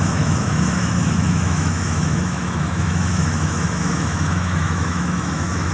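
Engine of a tracked rice-hauling cart loaded with sacks, running steadily with an even low drone.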